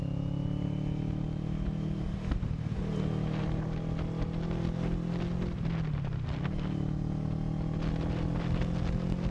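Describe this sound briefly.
CFMoto NK400 motorcycle engine running under way. Its pitch climbs through the revs and drops sharply at each gear change, several times over.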